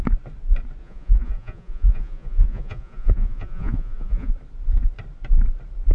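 Footsteps on a dirt and rock trail, about two a second, carrying a canoe overturned on the shoulders. Each step is a low thud with a sharp click, and a low rumble runs under them. The sound is heard from under the hull.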